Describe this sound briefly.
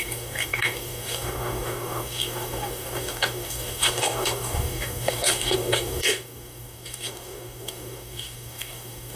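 Old slime being squeezed and pulled out of a small clear plastic jar by hand: sticky clicks and crackles with light plastic knocks.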